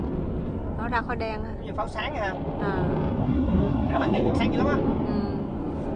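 Steady low rumble of a car moving along the road, road and wind noise, with people's voices talking over it several times.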